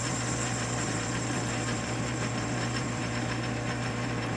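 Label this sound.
metal lathe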